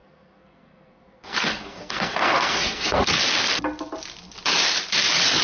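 Clear plastic bag crinkling and rustling as it is handled, in several loud spells starting about one and a half seconds in, with a dull knock partway through.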